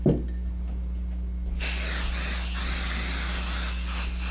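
A short knock just after the start, then an aerosol can of spray adhesive hissing in one continuous spray from about two seconds in, misting glue onto quilt batting to baste the fabric to it.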